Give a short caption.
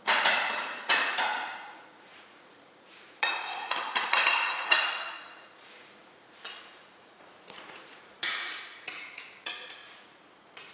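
Kitchenware clattering and clinking while a dish is plated: irregular sharp knocks of plates, pan and utensils.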